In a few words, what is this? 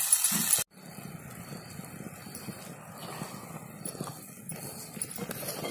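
boiling pot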